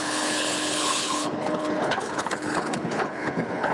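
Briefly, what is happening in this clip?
Japa 365 Pro firewood processor running with a steady mechanical hum.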